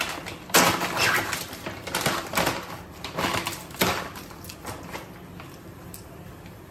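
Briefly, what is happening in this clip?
Plastic food packaging being torn open and rustled by hand.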